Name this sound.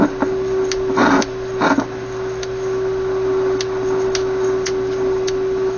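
tube radio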